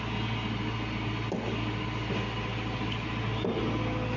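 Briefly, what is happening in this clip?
SANY 140 hydraulic excavator's diesel engine running steadily under digging load, with a handful of short sharp knocks scattered through as the bucket and boom work the soil.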